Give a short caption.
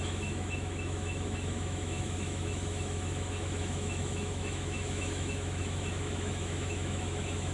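Fishing boat's engine running at a steady drone.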